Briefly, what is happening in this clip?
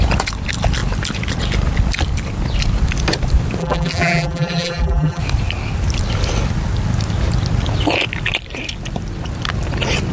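Close-up eating sounds of soft stewed pork being chewed and pulled apart by hand: wet chewing, lip smacks and sticky clicks that come irregularly throughout.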